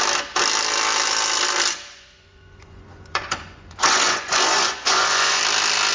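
Cordless Milwaukee impact wrench hammering bolts tight, in two runs of about two seconds each with a couple of short blips between. It is snugging down the bottom bolts of a tow-bar base plate into their nut plates.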